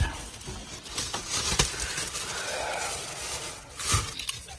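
Thin plastic bag rustling and crinkling as it is handled, with a couple of short faint knocks.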